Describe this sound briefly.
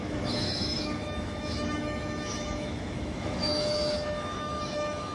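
Woodmaster WM-1500C4 four-head CNC mortising machine running, its router spindles whining steadily while the bits cut mortises.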